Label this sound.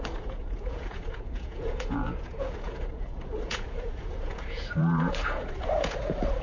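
jump rope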